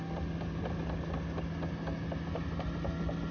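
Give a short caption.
Caterpillar AP655F tracked asphalt paver running as it crawls forward: a steady diesel engine hum with a quick, even clicking from the moving machine.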